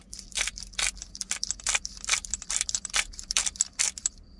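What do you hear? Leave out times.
A utensil stirring thick egg salad in a glass measuring cup.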